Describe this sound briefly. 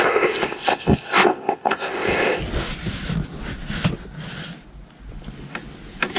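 Battery charger leads and their plastic connector ends being handled.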